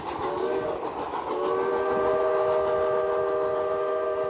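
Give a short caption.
Steam whistle of Reading & Northern 425, a Baldwin 4-6-2 Pacific, sounding a chord of several tones for a grade crossing.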